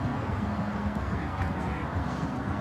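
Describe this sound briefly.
Indistinct voices of people talking in the background, over a steady low rumble, with a few small clicks and taps.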